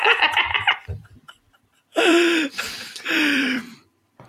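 Men laughing: a quick run of short laughs in the first second, then after a pause two drawn-out laughs falling in pitch.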